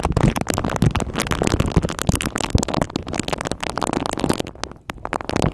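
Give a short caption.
A clear plastic bag wrapped over a microphone, crinkled and scrunched by hands right against it: a dense, continuous crackling of sharp clicks.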